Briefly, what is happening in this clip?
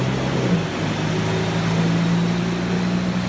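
Mitsubishi Lancer Evolution X turbocharged 2.0-litre inline-four (EFR7163 turbo) running on an all-wheel-drive chassis dyno. It is held at fairly steady revs under load with a few breaks, while a thin high whine rises and falls.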